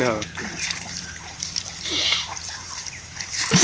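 Mostly speech: a few short spoken words at the start, about halfway and near the end, with quiet in between.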